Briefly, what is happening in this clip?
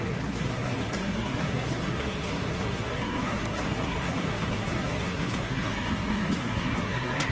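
Heavy yard machinery running steadily: a constant low engine drone with rattle, a faint high whine over it, and a few light clicks.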